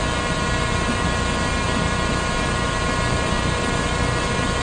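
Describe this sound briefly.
Steady electrical mains hum with a buzz of many evenly spaced overtones, unchanging throughout; nothing else is heard.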